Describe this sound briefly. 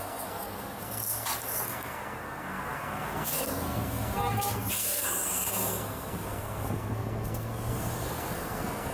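City transit bus engine running at a stop.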